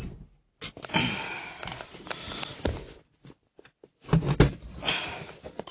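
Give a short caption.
Model T hot rod's engine idling with a steady low rumble.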